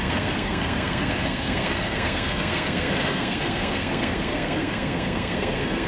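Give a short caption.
Freight train's tank cars and open hopper cars rolling past at close range: a steady, loud noise of steel wheels on the rails.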